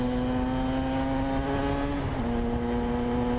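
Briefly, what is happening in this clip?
KTM 125 EXC's two-stroke single-cylinder engine under way.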